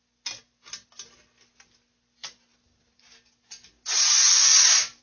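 Light clicks and knocks of a sheet-metal blade guard being handled and fitted onto an angle grinder. Then a cordless screwdriver runs for about a second, driving a screw to fasten the guard, with a loud hissing buzz.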